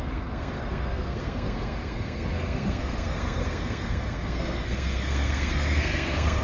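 Steady roar of city street traffic with wind rumbling on the microphone. It grows louder about four and a half seconds in, then cuts off abruptly near the end.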